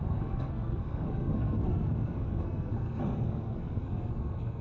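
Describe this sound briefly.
Freight train cars rolling past on the rails: a steady, loud rumble with two sharp knocks.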